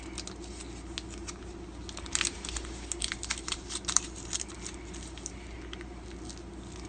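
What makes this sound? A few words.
plastic packet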